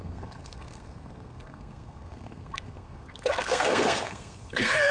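Largemouth bass splashing in shallow water as it is released, kicking free from the hand. There are two loud splashes, about three and a half seconds in and again near the end, after a quiet start.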